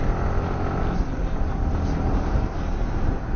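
Motorcycle engine running steadily at cruising speed, with wind and road noise from riding.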